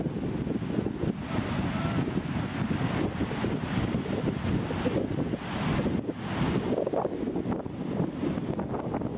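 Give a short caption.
Wind blowing across the microphone: a steady low rumble of noise.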